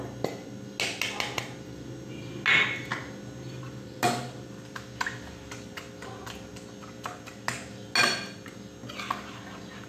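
Metal spoon clinking and scraping against a glass bowl while eggs are mixed, in sharp irregular taps; the loudest clinks come about two and a half and seven and a half seconds in.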